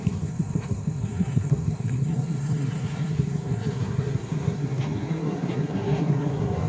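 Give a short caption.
A pickup's engine passes close by.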